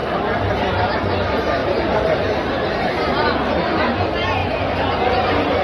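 Steady background chatter of several people talking indistinctly.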